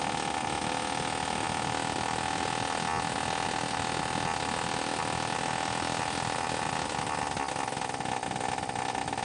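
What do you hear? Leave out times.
Homemade miniature single-cylinder two-stroke engine running steadily at high speed on a gasoline and oil mix, a constant high-pitched buzz.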